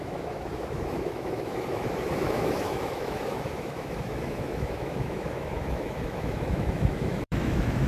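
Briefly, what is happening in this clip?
Ocean surf washing in over a rocky shoreline, with wind buffeting the microphone.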